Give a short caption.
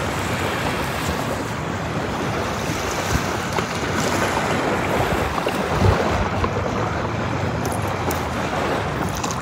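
Steady wind and small waves washing onto a sandy beach.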